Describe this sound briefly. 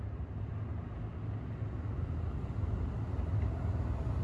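A line of police motorcycles riding past: a steady engine and road rumble that grows a little louder.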